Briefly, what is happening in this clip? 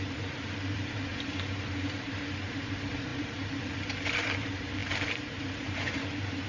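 Food sizzling in a frying pan while it is stirred, over a steady low hum.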